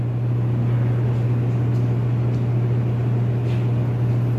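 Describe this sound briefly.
A steady, low machine hum with a faint hiss, unchanging throughout.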